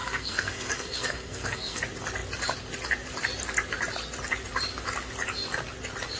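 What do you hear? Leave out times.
A puppy lapping water from an electric pet water fountain: a faint, quick run of small wet laps and clicks. A steady low hum and a light trickle of water run underneath.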